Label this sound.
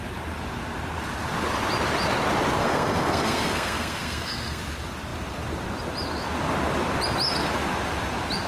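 ocean waves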